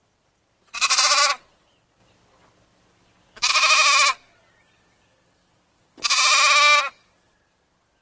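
A lamb bleating three times, each bleat under a second long with a quavering, wavering pitch.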